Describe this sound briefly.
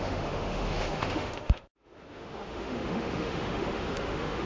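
Steady rushing of stream water.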